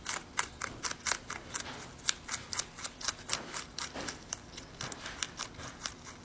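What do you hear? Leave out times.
A rabbit chewing fresh greens (parsley and lettuce leaf).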